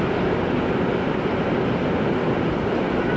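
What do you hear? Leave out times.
Electric train running on the line, a steady rolling rumble.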